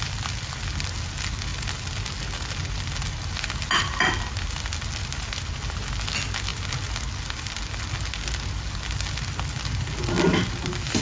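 Fried quinoa sizzling steadily in a wok, with two sharp clicks about three and a half seconds in and a dull knock near the end.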